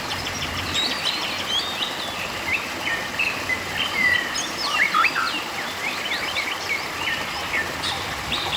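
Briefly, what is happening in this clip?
Shallow river water rushing and gurgling steadily over rocks, with several birds chirping and calling over it in short, quick notes.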